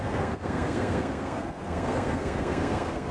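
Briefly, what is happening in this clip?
Wind buffeting the microphone on the open deck of a ferry: a loud, steady rushing noise with a heavy low rumble.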